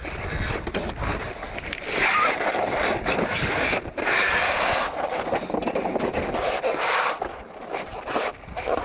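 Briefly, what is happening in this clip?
Wind buffeting the microphone in gusts, over the scraping and rustling of a cardboard carton and its packing as hands rummage inside it.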